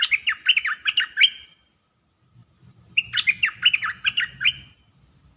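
A caged decoy bulbul (the dok taeng, Malay merbah lekir) singing two short phrases about a second and a half apart. Each phrase is a quick run of six or seven sharp notes.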